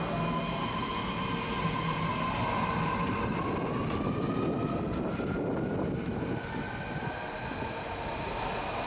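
Osaka Metro Midosuji Line subway train pulling out of the station: the whine of its traction motors rises steadily in pitch as it accelerates, over the rumble of its wheels on the rails.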